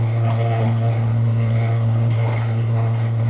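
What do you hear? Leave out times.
Steady low mechanical hum of kitchen equipment, with faint scraping and light clinks of metal tongs and a spoon stirring a thick sauce in a clay pot.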